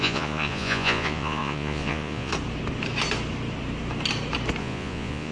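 Steel transmission parts clinking and knocking as they are handled on a steel workbench: a scattering of light metal clicks over a steady low shop hum.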